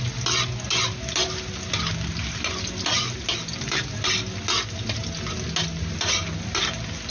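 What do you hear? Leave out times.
Onion and garlic sizzling in hot oil in a large metal wok, being sautéed.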